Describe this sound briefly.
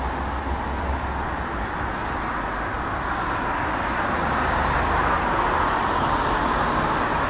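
Distant jet roar of a Boeing 737-800's CFM56 engines as the airliner passes high overhead.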